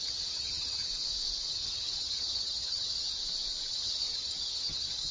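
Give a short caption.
Steady, high-pitched chorus of insects in summer woods: several shrill tones layered together, unbroken.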